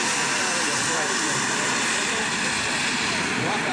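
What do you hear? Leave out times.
Small twin turbine jet engines of a radio-controlled A-10 Thunderbolt model running on the ground.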